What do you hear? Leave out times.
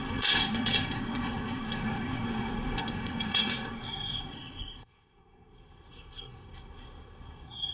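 Tableware clinking as rice is served, with a few sharp clicks over a low steady hum.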